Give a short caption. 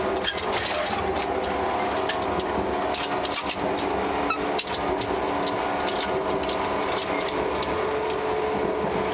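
On-board running noise of a JR 115 series 3000 subseries electric multiple unit, recorded near the coupler: a steady hum under the car with the coupler knocking and rattling throughout.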